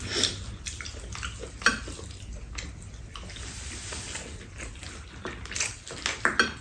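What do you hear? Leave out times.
Spoons and chopsticks lightly clinking and scraping against ceramic bowls during a meal, scattered soft clicks over a low steady hum.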